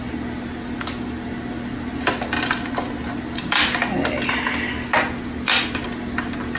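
Pressure canner lid clamps being unscrewed by hand: several separate sharp metal clicks and knocks, the loudest near the middle, over a steady low hum from a food dehydrator running in the background.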